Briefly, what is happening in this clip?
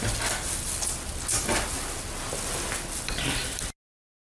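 Knife cutting blanched baby octopus into small pieces on a plastic cutting board.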